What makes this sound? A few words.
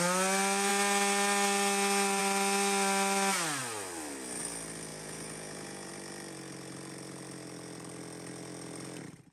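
chainsaw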